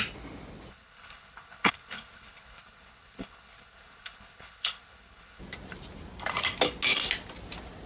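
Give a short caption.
Ratchet wrench and cordless driver working the mounting-clamp bolt on a replacement blower motor: about six short bursts of rapid mechanical clicking.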